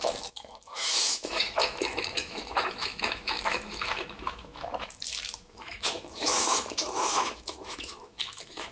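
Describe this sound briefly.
Close-up mouth sounds of eating spicy green onion kimchi and black bean instant noodles: steady chewing with wet crunches, broken by a few louder slurps.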